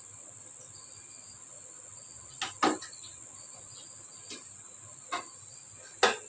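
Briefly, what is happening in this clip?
Rice being dished from a rice cooker onto a ceramic plate: scattered knocks, clinks and scrapes of the cooker lid.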